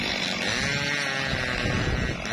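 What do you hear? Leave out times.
Two-stroke chainsaw cutting up a felled teak tree, its engine revving up and down over and over as the chain bites into the wood and frees.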